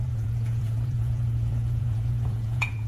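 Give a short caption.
Plastic spatula clinking against a ceramic plate and the pot as fried boiled eggs are pushed off the plate into the curry.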